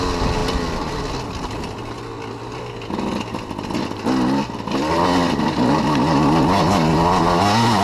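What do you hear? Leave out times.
Enduro dirt bike engine under hard riding, its pitch rising and falling again and again as the throttle is worked.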